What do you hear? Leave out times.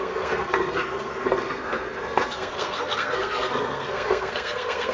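Manual toothbrush scrubbing teeth through a mouthful of toothpaste foam: continuous wet rubbing.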